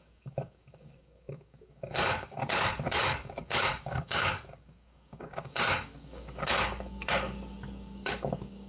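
Paring knife cutting baby carrots on a cutting board: a quick run of sharp knocks about two seconds in, then slower, scattered single cuts.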